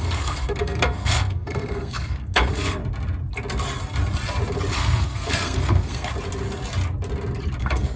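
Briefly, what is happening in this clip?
A metal spoon stirring and scraping around a metal bowl of liquid mixture, a continuous rasping scrape broken by many brief pauses, over a steady low rumble.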